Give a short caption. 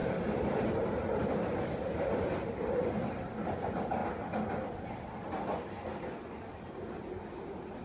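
London Underground Northern line train running in a tunnel, heard from inside the carriage: a loud, steady rumble of wheels on rails.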